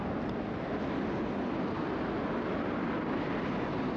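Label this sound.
road traffic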